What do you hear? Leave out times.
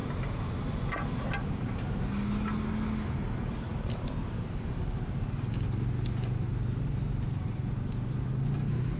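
Strong wind buffeting the microphone: a steady low rumble.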